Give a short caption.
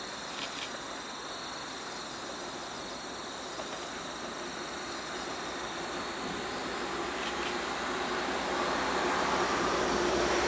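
Distant steam train hauled by two JNR steam locomotives, a C57 and a C56, approaching along the line.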